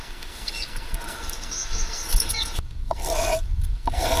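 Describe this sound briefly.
Kitchen knife scraping and cutting a snake gourd on a wooden chopping board: a run of scraping strokes and knocks of the blade on the board.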